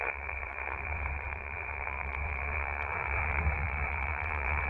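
Xiegu X5105 shortwave transceiver's speaker hissing with receiver band noise as it is tuned down through an empty 40-metre band. The hiss shifts in level a couple of times, over a low rumble.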